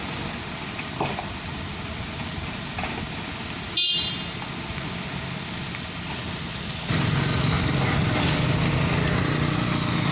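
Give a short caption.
Kobelco SK75 hydraulic excavator's diesel engine and hydraulics working as it digs a trench and lifts a loaded bucket.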